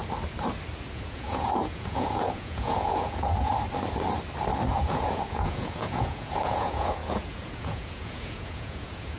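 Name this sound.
pencil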